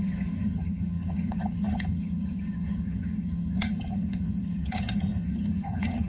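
A few light clicks of seeds dropping onto the pebbles and sand of a plastic ant enclosure, in two small clusters about four and five seconds in, over a steady low hum. A dull thump about a second in.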